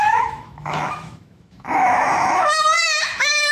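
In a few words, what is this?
dog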